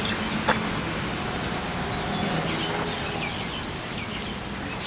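Steady low engine hum over outdoor background noise, with a single sharp knock about half a second in.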